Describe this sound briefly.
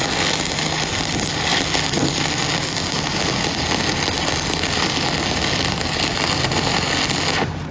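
Stick (SMAW) welding arc on a 6010 electrode at 95 amps: two short bursts as the arc is struck.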